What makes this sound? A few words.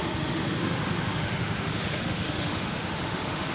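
background noise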